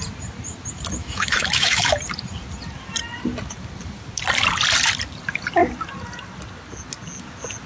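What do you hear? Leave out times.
Hands washing fresh fish in a plastic basin of water.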